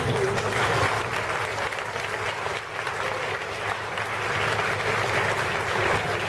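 A crowd applauding, a steady dense clapping.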